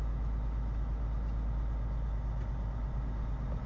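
Kenworth T880's Cummins 565 hp diesel engine running with a steady low drone.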